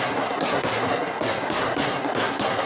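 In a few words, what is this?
fireworks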